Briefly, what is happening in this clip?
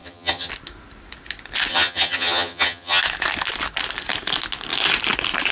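Foil Pokémon booster pack wrapper being handled and torn open.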